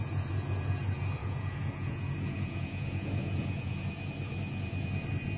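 Luxor WM 1042 front-loading washing machine running with its drum turning: a steady motor hum over a low rumble.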